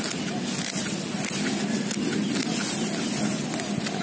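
Pruning shears snipping through grass stems: five sharp snips about two-thirds of a second apart, over a light rustle of grass.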